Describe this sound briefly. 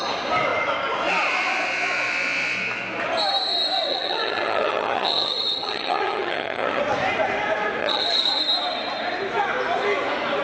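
Live basketball play in a large gymnasium: a ball bouncing on the hardwood court over continuous voices of players and spectators.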